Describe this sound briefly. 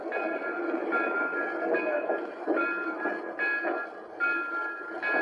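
A train running.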